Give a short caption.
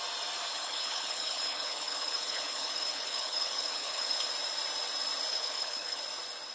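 Water pouring from a homemade PVC compression-coupling filter on a tap and splashing into a glass in a sink.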